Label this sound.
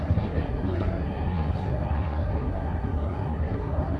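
harbour ambience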